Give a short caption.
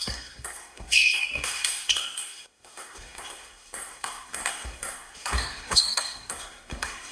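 Table tennis rally: the celluloid ball clicking off the rackets and bouncing on the table in quick back-and-forth hits, with short high squeaks between the hits.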